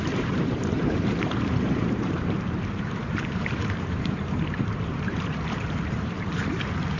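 Steady riverside ambience: a low rumble with wind and water noise, and a few faint ticks scattered through it.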